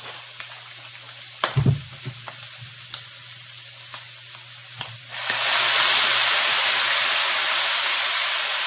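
Shrimp in an electric skillet sizzling loudly and suddenly about halfway through, as wet, freshly boiled linguine is dropped in with tongs; the sizzle eases slowly. Before it, a steady low hum and a few knocks and clinks of tongs and the pasta pot.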